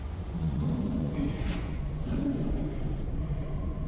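Loud, low rumble in a rock band's intro track, with a brief rushing hiss about one and a half seconds in.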